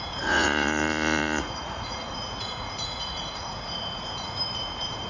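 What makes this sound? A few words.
cow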